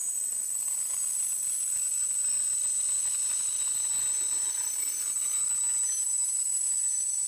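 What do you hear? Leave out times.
Container flat wagons of a freight train rolling past at close range, their wheels giving off a steady high-pitched squeal of several tones over the rumble of the running gear.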